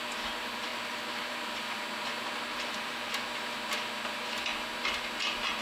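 Light clicks and ticks, sparse at first and more frequent near the end, as a threaded UV flame sensor is unscrewed by hand from an oil burner, over a steady background hum.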